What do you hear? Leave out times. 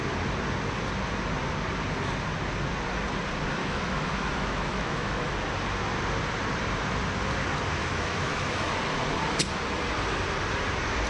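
Compressed-air paint spray gun hissing in long passes.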